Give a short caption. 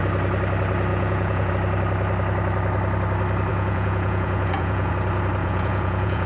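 Tractor engine running steadily while driving a PTO forestry winch, with a strong low hum.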